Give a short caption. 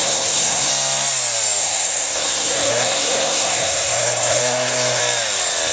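Chainsaw running at high revs while carving wood.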